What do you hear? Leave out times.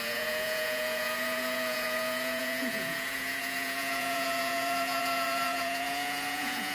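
Countertop high-speed blender motor running, blending chopped apple into juice.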